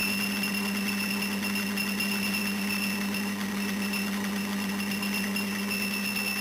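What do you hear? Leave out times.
Metal lathe running under power, turning a flange with the cutting tool throwing off long chips.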